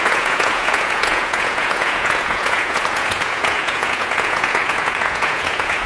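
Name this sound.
applause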